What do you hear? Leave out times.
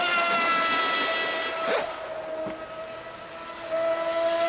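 Aero Marine Thunderbolt electric RC hydroplane at full speed: its Neu 2215 brushless motor and propeller give a steady high-pitched whine over a hiss of spray.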